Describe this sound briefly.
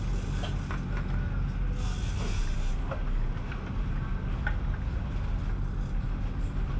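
Boat's engines running steadily with a low drone, under a hiss of wind and water. Scattered short clicks and knocks come from gear in the cockpit.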